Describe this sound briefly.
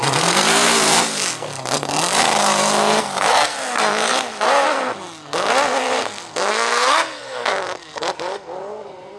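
Open-class hill climb motorcycle engine revving hard, its pitch rising and falling again and again.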